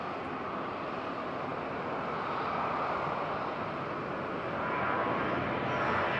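Jet airliner's engines running as a steady noise that grows gradually louder as the aircraft draws nearer.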